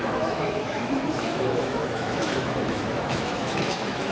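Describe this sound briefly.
Indistinct chatter and calling from spectators in an indoor ice rink's stands.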